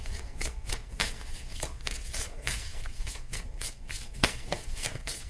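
A deck of tarot cards being shuffled by hand: a steady run of quick, irregular card snaps and flicks.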